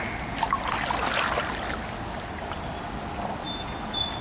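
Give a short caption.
Songbirds singing at night over water: short clear whistles and quick rapid-note trills, repeated in phrases.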